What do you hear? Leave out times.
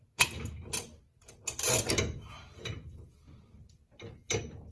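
Ratchet and metal tool clicking and clanking in short, irregular bursts as an inner tie rod tool is turned, threading the inner tie rod into the steering rack.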